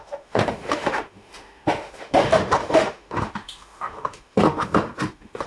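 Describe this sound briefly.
Plastic drawer organizer trays being lifted, slid and set down in a kitchen drawer: a string of irregular knocks and clatters.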